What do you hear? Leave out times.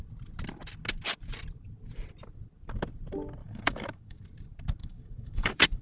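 Small plastic and metal parts of a game controller's trigger frame clicking and rattling as it is taken apart by hand, in many irregular sharp clicks over a low steady hum.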